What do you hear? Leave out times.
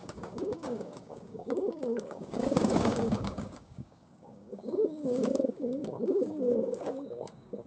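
Fantail pigeons cooing, a run of low wavering, warbling calls that overlap through most of the stretch. Short bursts of wing flapping and splashing come from birds bathing in a bowl of water.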